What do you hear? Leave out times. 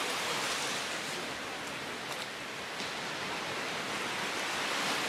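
Water rushing and sloshing around a camera held just below the surface.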